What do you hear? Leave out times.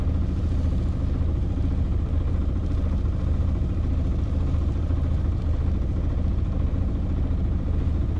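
A C&C 30 sailboat's inboard engine running at a steady speed, a constant low drone with no change in pitch.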